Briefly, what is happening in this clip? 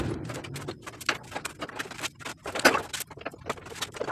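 Metal clinks, knocks and rattles of hand tools and wheel parts as the rear wheel of a Honda Wave motorcycle is taken off.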